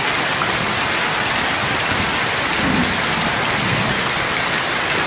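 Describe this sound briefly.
Heavy rain pouring steadily, with thunder rumbling low several times.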